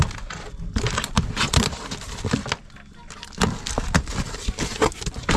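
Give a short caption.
Cardboard shipping box being torn open by hand: packing tape and cardboard ripping with sharp crackles and snaps.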